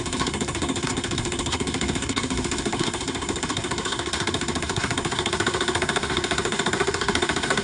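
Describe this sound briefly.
Retrol SE-02 horizontal stationary model steam engine running steadily under load, driving a small piston water pump that circulates water through a copper water feature.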